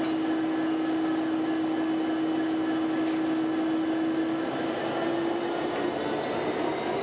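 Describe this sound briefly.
An F59PHI diesel-electric locomotive runs close by, a loud steady engine drone with a hum.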